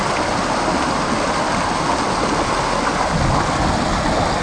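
Mountain river rushing over rock ledges and boulders in shallow rapids: a steady rush of water.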